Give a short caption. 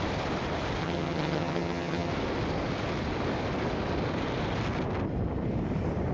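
Heavy wind buffeting a phone's microphone while moving along a road.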